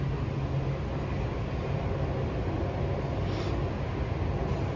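Interior noise of an MTR C-train metro car running in a tunnel: a steady rumble of wheels on track under a constant low hum, with a brief hiss about three and a half seconds in.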